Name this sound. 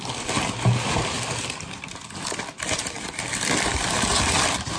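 packing paper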